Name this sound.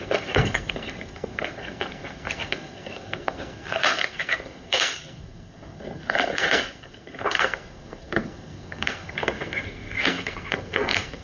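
vinyl wrap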